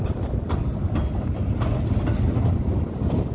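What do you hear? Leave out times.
Diesel freight locomotive passing close by.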